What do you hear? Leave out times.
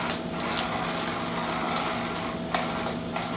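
Battery-powered cat toy whirring as its motor drives a wand around under its fabric cover.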